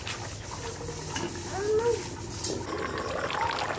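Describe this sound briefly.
Banana stem and fish head curry bubbling at a boil in a pot, with scattered faint clicks.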